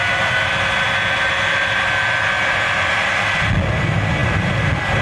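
Jet truck's jet engine running with a steady high whine. About three and a half seconds in, as the afterburner lights, the whine fades and a deeper low rumble takes over.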